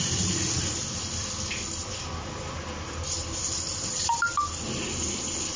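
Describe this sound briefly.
Water running from a kitchen tap into a metal pot at the sink, swelling and easing off.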